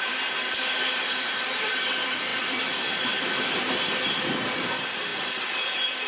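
Loaded coal hopper cars of a freight train rolling past: a steady rushing noise of steel wheels on rail, with thin, steady high-pitched tones running through it.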